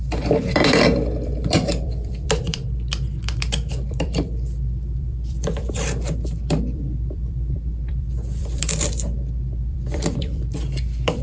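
Washi tape being peeled off its roll and torn, with paper rustling and light taps and clicks of hands and tools on the desk mat, over a steady low hum. The longest scratchy peels come about a second in and again about nine seconds in.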